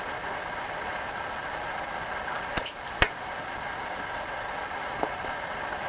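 Steady background hiss with a few short clicks, the sharpest a little over three seconds in.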